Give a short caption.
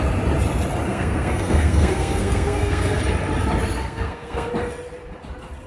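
R188 subway train on an elevated line pulling away along the platform: wheels rumbling on the rails with thin wheel squeal and a slowly rising motor whine.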